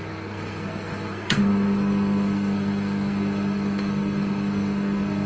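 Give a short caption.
Bajaj 1701 MT solo microwave oven running empty on medium power with a steady hum.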